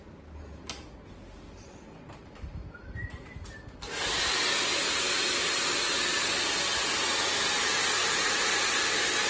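Hand-held hair dryer switched on about three and a half seconds in, blowing a loud, steady rush of air for about six seconds, then switched off; used to blow cut hair off the client's neck after the haircut.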